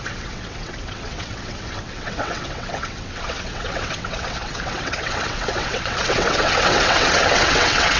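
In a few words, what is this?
water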